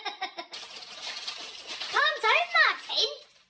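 A man laughing and speaking, with a loud run of high, rising-and-falling vocal sounds about two and a half seconds in.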